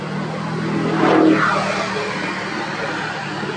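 A vehicle passing by: a steady hum grows to its loudest about a second in, then fades away.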